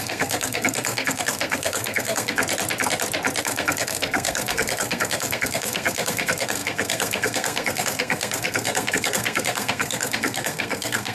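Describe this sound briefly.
Meccano-built twin-cylinder Stirling engine running, with a rapid, steady clicking. The clicks are its displacers landing at each end of their travel, which the builder does on purpose for maximum performance.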